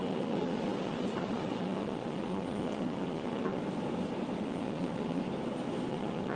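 Steady running noise inside a moving electric suburban train carriage: an even rumble of wheels on rail, with a few faint clicks.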